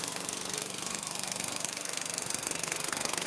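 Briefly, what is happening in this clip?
Tecumseh 3.5 hp single-cylinder engine on an MTD 21-inch push mower running on a warm start.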